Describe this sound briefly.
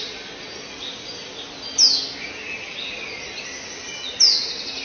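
Several birds calling and singing at once: chirps and trills overlapping.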